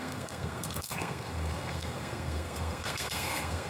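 Close-up chewing and mouth sounds of a person eating seafood by hand, with a few short sharp clicks and crunches, one about a second in and a cluster around three seconds in.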